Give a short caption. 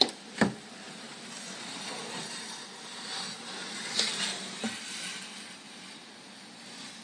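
Handling noise from a handheld camera.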